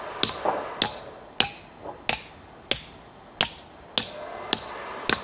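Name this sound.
hammer on wedges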